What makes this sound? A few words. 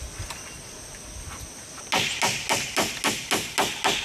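impacts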